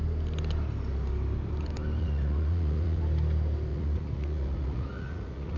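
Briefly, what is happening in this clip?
A cat crunching dry kibble close up: a few short, sharp crunches over a steady low rumble, which sounds like road traffic.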